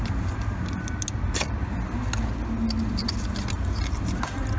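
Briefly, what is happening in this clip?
Scattered light metallic clicks and taps of a screwdriver working the retaining screw of a crankshaft position sensor, over a steady low rumble.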